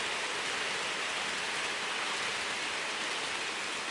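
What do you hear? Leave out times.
OO gauge model trains running past.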